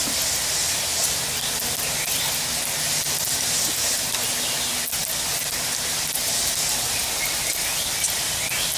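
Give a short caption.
Scattered small clicks and taps of a gray squirrel picking up and cracking sunflower seeds on a table, with a few louder knocks, over a steady outdoor hiss.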